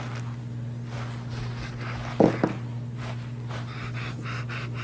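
Dog panting in quick, even breaths, about four a second, from roughly four seconds in, over a steady low hum. Two short thumps about a quarter second apart, a little before halfway, are the loudest sounds.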